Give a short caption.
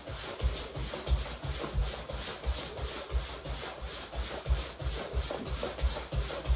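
Jogging in place: a steady quick rhythm of soft footfall thuds and the swish of a zip-up jacket's fabric rubbing as the arms pump.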